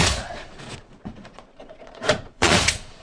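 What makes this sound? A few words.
nail gun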